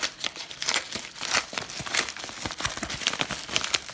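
A padded paper mailer envelope crinkling as it is torn open by hand: a rapid, irregular run of crackles.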